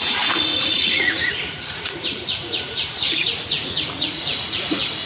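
A brief spattering splash as a wide throw lands across the pond surface. Then a bird gives a rapid run of short falling chirps, about four a second.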